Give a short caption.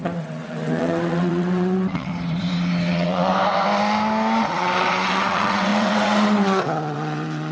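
Škoda Fabia R5 evo rally car's turbocharged 1.6-litre four-cylinder engine at full attack, passing by several times: revs climb and drop back sharply with quick gear changes, between stretches of a steady held note.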